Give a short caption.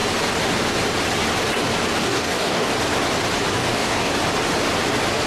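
LeBlond ND engine lathe running under power, its spindle and chuck turning: a steady hiss and hum from the headstock gearing.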